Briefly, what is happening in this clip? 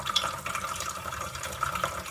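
Tap water running in a steady stream into a 3D-printed plastic water-powered fruit washer in a stainless steel sink, splashing and trickling through its perforated buckets.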